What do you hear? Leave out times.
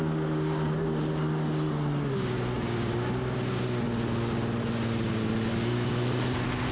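Jet ski engine running at speed across the water over a steady rush of wind and water.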